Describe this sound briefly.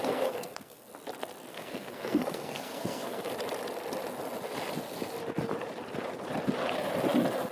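2013 Norco Truax mountain bike descending fast on a packed dirt and gravel trail: tyres rolling and crunching on the dirt and the bike rattling, with sharp knocks over bumps.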